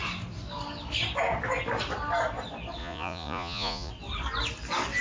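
Chickens clucking: a run of short calls.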